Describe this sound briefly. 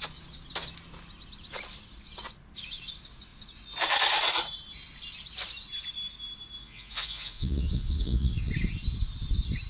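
Recorded animal sounds played by augmented-reality 3D animal models.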